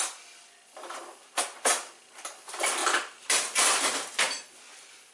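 Kitchenware being handled: several short clatters and rustles in quick succession, dying away after about four and a half seconds.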